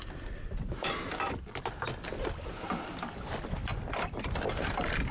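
Irregular splashes and knocks at the stern of a small boat as a hooked fish thrashes at the surface alongside, over a steady rumble of wind on the microphone.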